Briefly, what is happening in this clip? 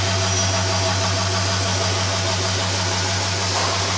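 Vibratory bowl feeder and linear track feeder running, a steady loud electric buzz with a low hum at its core, over an even rattling hiss of small parts travelling along the vibrating tracks.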